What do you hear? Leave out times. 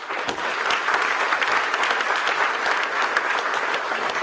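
Audience applauding.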